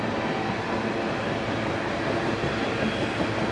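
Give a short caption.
Freight cars of a mixed train (boxcars and tank cars) rolling past close by: a steady sound of steel wheels running on the rails.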